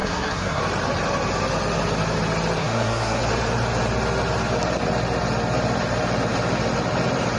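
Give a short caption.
Small orange farm tractor's engine running steadily as the tractor drives along.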